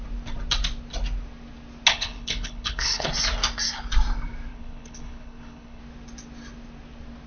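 Computer keyboard typing in short bursts of keystrokes, thinning to a few scattered clicks in the last few seconds.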